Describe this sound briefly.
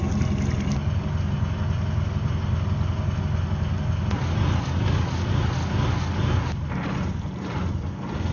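A small passenger ferry's engine running steadily under way, a deep even hum.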